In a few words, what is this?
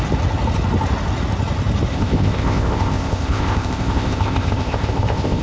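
engine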